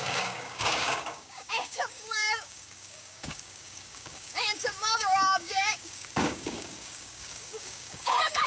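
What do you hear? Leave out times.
A woman's high-pitched, wavering cries and laughter in several bursts, over a steady hiss of rain.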